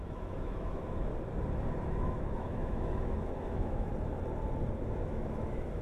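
Motorcycle riding noise in town traffic: the engine runs steadily under a continuous wash of road and traffic noise.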